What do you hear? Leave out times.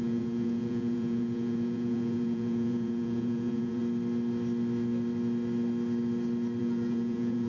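Cabin noise of a McDonnell Douglas MD-87 climbing after takeoff: its rear-mounted Pratt & Whitney JT8D turbofans drone loud and steady, a strong low hum with a few higher steady tones over a rushing noise.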